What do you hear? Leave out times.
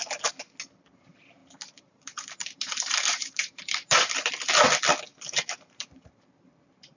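Foil trading-card pack wrappers being torn open and crinkled by hand.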